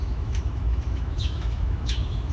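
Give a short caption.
Small birds chirping, many short high calls scattered irregularly, over a steady low rumble.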